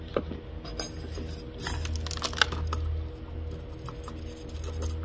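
Gloved hands pressing and firming gritty potting soil around succulent rosettes in a pot, giving scattered light crunches and clicks. Near the end a small metal spoon scrapes in the soil. A steady low hum runs underneath.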